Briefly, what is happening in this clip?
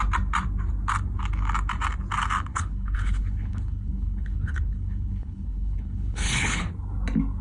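A Nutella jar being handled and opened: the plastic lid and jar click and knock, and a gold foil seal is scratched, crinkled and peeled off with scraping and tearing noises.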